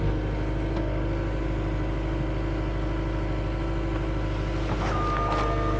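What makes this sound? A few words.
track loader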